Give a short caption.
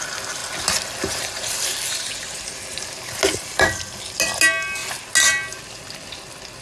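Onions and spice-marinated chicken pieces frying in oil in a stainless steel pan.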